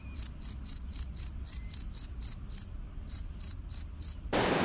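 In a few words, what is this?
cricket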